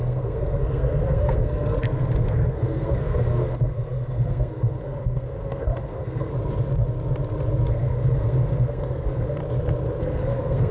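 Onewheel electric board riding over pavement, heard from a camera on the board: a steady hum of the hub motor and tyre rolling, with a faint whine that rises and falls a little with speed and a few sharp knocks over bumps.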